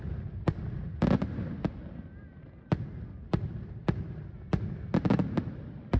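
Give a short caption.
Daytime aerial fireworks: a rapid, continuous barrage of sharp bangs from shells bursting overhead.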